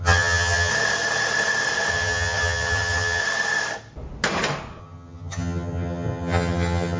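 Electric coffee grinder running for about three and a half seconds with a steady whine, grinding espresso into a portafilter. A short knock and a click follow, then the espresso machine's pump starts a low, steady hum as the shot begins to brew.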